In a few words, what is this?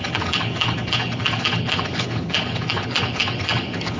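typewriter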